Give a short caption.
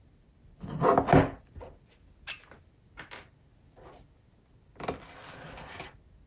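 Cardboard product packaging being handled and opened.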